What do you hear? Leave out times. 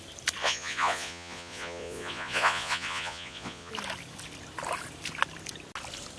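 Bare feet wading through shallow, muddy paddy water, with irregular sloshing steps and splashes.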